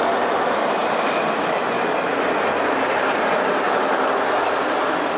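Kominato Railway KiHa 200-series diesel railcar pulling out and running past along the platform: a loud steady rumble of engine and wheels on rail, with a couple of sharp wheel clicks about two seconds in.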